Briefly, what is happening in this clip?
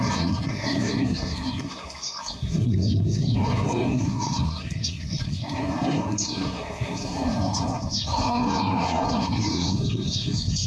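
Zebu cattle mooing, several calls one after another over a low rumble.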